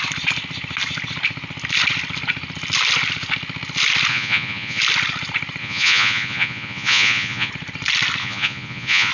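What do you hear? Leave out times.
Hand-boring of a tube well.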